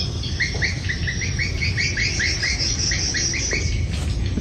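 A bird calling a quick run of short, downslurred notes, about four a second, for some three seconds, then stopping.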